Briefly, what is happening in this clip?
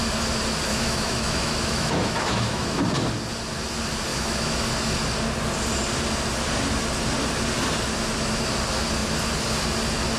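Commercial conveyor dishwasher and dish-room machinery running with a steady hum, broken by several clatters and knocks.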